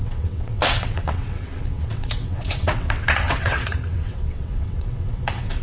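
Sharp clicks and snaps of a plastic control horn being pushed through a foam control surface and handled, over a steady low hum. The loudest click comes about half a second in, with a scatter of smaller ones a little later.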